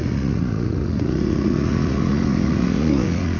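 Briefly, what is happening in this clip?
Motorcycle engine running and revving.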